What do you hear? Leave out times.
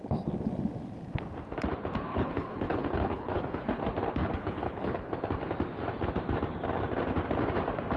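Fireworks display.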